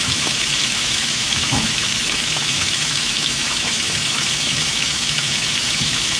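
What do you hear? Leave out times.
Flour-coated chicken pieces deep-frying in hot oil in a stainless steel pan: a steady sizzle with fine crackling, and a few soft low knocks.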